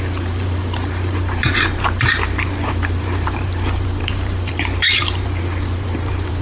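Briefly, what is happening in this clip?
Close-miked chewing and mouth smacking on steak and vegetables, heard as scattered short sharp clicks.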